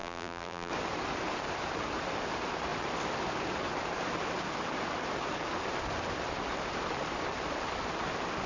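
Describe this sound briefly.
Rain falling steadily, an even hiss that holds at the same level throughout, with no thunder.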